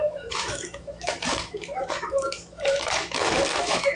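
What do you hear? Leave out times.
Plastic baggie rustling and crinkling in short, irregular bursts as floured pork medallions are dropped into it and handled.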